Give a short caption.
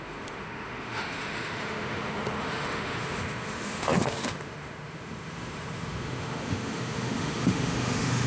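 A vehicle engine running steadily with a low hum, growing slowly louder.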